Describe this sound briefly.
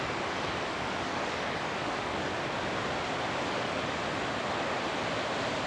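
Ocean surf breaking, a steady unbroken wash of noise.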